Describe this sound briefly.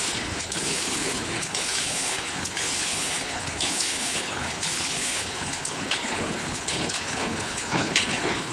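Automatic blister cartoning machine running: a steady mechanical clatter from its conveyors and pushers.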